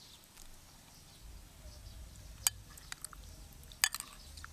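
Metal spoon clinking against a ceramic bowl of chicken curry as it scoops through the thick sauce: two sharp clinks, one about halfway through and another just over a second later, with a few fainter taps. A low rumble runs underneath.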